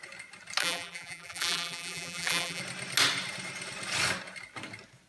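Jack A4 computerised direct-drive industrial lockstitch sewing machine stitching through denim, running with a steady hum for a few seconds, with a sharp mechanical clack about once a second and another near the end.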